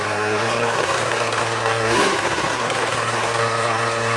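1997 Polaris SLT780 WaveRunner's three-cylinder two-stroke engine running steadily. Its pitch edges up over the first couple of seconds, with a brief louder blip of revs about two seconds in.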